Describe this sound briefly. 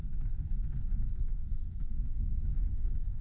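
Ford E450 Super Duty's 7.3-litre Power Stroke turbo-diesel V8 running, a heavy low rumble throughout.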